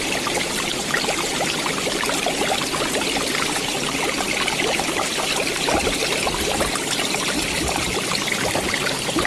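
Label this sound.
aquarium filter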